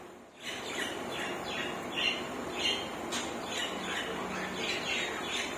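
Budgerigars chattering in a run of short chirps, about two a second, after a brief lull shortly after the start.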